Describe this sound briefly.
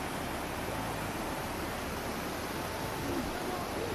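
Creek water rushing over rocky cascades.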